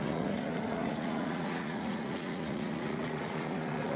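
Piston engine and propeller of a low-flying biplane droning steadily as it passes overhead, the pitch sagging slightly midway.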